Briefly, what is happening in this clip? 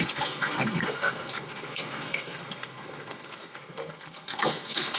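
Hail falling on a shed roof, a tarpaulin and the yard: a steady hiss of hailstones with irregular sharp clicks and knocks from larger stones striking.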